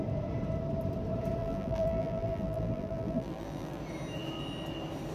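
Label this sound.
metro train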